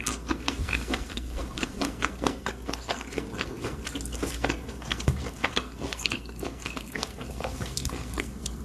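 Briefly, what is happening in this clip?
Close-miked chewing and biting of food: dense small clicks of a mouth eating fried snacks and saucy rice cakes.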